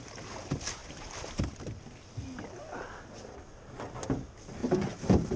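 Irregular knocks and thuds on a jon boat's hull, with rustling, as the boat is gripped and handled by the gunwale; the loudest thumps come about four and a half seconds in.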